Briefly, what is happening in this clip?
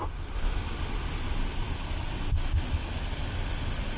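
Whitewater rushing over rock ledges in river rapids, heard close up as a steady, even wash of noise.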